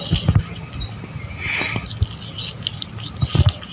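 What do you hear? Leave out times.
A kitten grooming itself close to the microphone: soft, irregular clicks of its tongue licking its fur, a couple of them louder, over a faint steady high-pitched whine.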